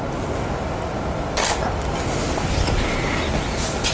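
A Canon EOS 5D Mark III's shutter firing once about one and a half seconds in, a single sharp click as a frame is taken, with a fainter tick near the end over low room tone.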